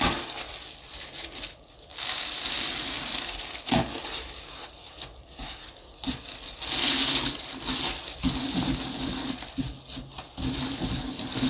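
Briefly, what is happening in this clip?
Wet sponge squelching and crackling as it is squeezed and rubbed through a thick paste in a sink, in uneven bouts.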